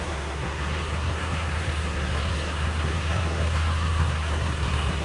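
Jeep Wrangler engine running at low revs as the Jeep crawls past over a muddy dirt trail, a steady low drone that grows slightly louder as it comes closest.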